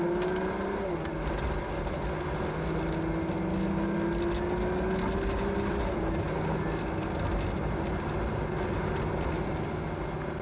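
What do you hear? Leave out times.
Truck's diesel engine, heard from the cab, pulling away and accelerating.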